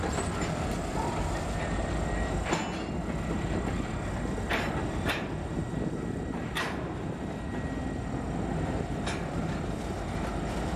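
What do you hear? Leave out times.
Freight cars (covered hoppers and tank cars) rolling past close by.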